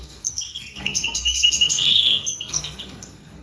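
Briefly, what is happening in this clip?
European goldfinch singing.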